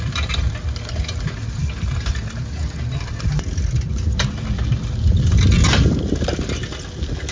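Wind buffeting the microphone: an uneven low rumble that swells about five and a half seconds in, with a few faint clicks.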